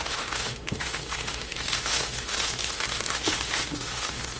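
Strips of small plastic zip-lock bags of diamond painting drills crinkling as they are handled and shuffled by hand.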